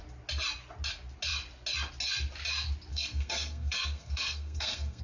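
A long metal spatula scraping and knocking against a steel wok while stirring garlic over the heat, in quick repeated strokes about three a second.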